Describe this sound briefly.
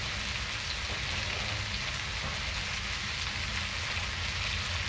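Squash, onion and freshly added string beans sizzling steadily in a frying pan.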